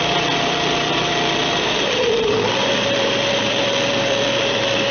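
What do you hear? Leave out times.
A John Deere X738 tractor running with its 47-inch snowblower engaged, with a whine from the freshly tightened roller drive chain, which the owner thinks is a little tight.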